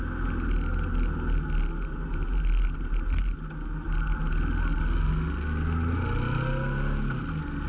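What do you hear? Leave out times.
Honda NT700V Deauville's 680 cc V-twin engine running under way.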